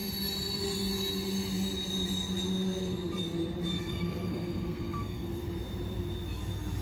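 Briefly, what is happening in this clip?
Freight cars of a long CSX freight train rolling past, their wheels squealing in several shifting high-pitched tones over a steady rumble of the train on the rails.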